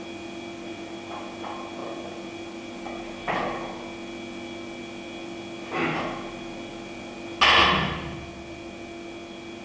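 Loaded barbell during a power snatch. A sharp thud about three and a half seconds in as the lift is caught, a softer knock a couple of seconds later, then the loudest impact about seven and a half seconds in as the bar is dropped to the floor, its plates ringing out for nearly a second. A steady electrical hum runs underneath.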